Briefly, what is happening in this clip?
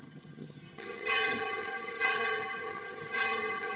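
Church bell ringing.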